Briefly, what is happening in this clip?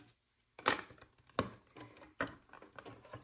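LEGO plastic pieces being handled and pressed together.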